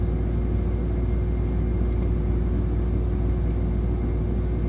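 Steady room hum: a low drone with a faint constant tone under an even hiss, with a few faint clicks about two seconds in and again around three and a half seconds.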